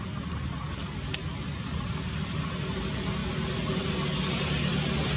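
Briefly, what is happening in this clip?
Steady outdoor background noise.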